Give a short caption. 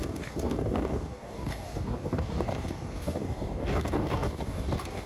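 Wind buffeting the microphone over shallow surf washing across wet sand, with splashes from a hand digging in the water.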